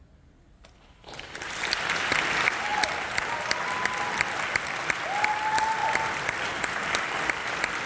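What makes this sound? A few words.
audience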